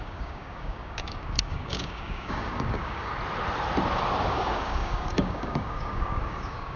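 Freeway traffic on the I-10 overpass overhead: a steady rumbling drone that swells as vehicles pass about three to four seconds in. A few sharp clicks come about a second in.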